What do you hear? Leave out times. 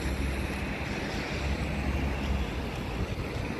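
Road traffic going by: cars and a truck passing on the asphalt.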